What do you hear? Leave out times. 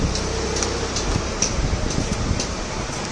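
Irregular small metallic clicks and clinks as the spring and lock pieces of a Delco starter motor's Bendix drive, held in a bench vise, are worked by hand, over a steady low rumble of background noise.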